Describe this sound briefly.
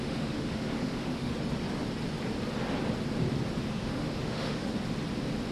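Steady low rumbling background noise with a faint constant hum.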